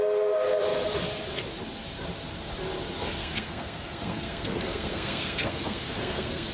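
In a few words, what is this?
steam locomotive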